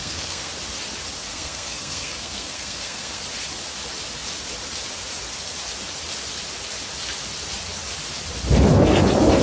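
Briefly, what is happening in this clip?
Steady hiss of falling rain.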